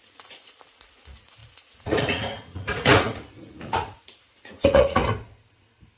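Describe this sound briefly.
Uthappam batter sizzling faintly on a hot dosa griddle.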